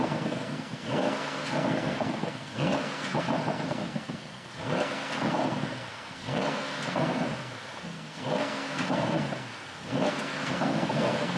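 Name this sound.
car exhaust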